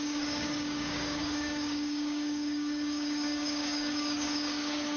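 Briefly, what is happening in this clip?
Aggregate-loading machinery of a concrete block plant running: a steady mechanical hum with a constant high whine and a noisy rush.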